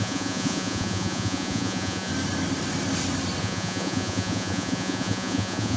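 Steady hum and rush of air from a shop ventilation system, running evenly throughout.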